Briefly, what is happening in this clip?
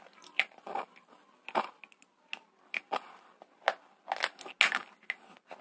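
Close-up crunching of slate bars being bitten and chewed.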